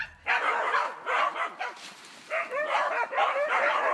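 A pack of hunting dogs barking and yelping in quick, overlapping bursts, with a short lull about two seconds in.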